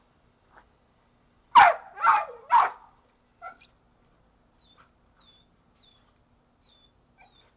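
Kelpie-mix dog barking three times in quick succession, each bark short and dropping in pitch.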